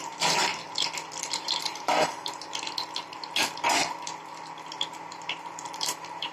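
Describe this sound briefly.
Cinnamon stick and green chilli frying in hot oil in a kadai, spluttering with irregular sharp pops and crackles, a few of them much louder, over a faint steady hum.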